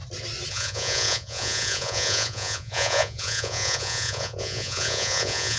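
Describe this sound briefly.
Standard-size RC servos (Airtronics 94102, Tower Hobbies TS-53 and Futaba S3010 high-torque) whirring as they are driven back and forth, running on a single-cell 3.7 V LiPo with no sign of weak moves.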